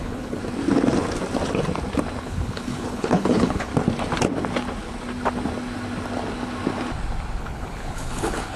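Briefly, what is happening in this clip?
Jeep Gladiator crawling down a steep slope of loose rock: the engine running at low speed, tires crunching over stones, with several sharp knocks along the way. Wind on the microphone.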